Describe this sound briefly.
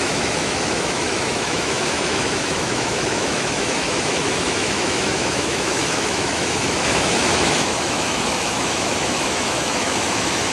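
Fast mountain river rushing as white water over boulders.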